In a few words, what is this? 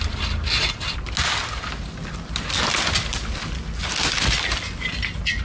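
hatchet and saw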